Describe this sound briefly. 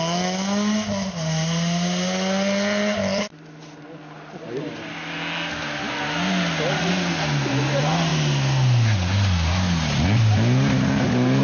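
Citroën Saxo rally car engines pulling hard and dropping back, over and over, as the cars brake, change gear and accelerate through the bends.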